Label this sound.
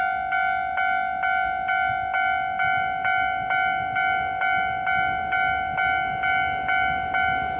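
level crossing bell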